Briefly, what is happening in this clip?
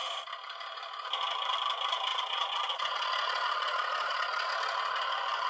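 G scale model diesel locomotive running with a steady mechanical whir and rattle as its wheels slip on a grade under too heavy a load.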